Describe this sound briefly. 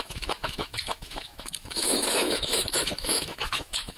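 Close-miked mukbang eating sounds: wet chewing and mouth clicks, with chopsticks scraping and tapping in a foil tray of spicy glass noodles and tofu.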